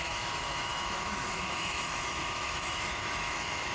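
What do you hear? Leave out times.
Sierra Railway No. 28 steam locomotive standing with steam up: a steady hiss with a constant whine.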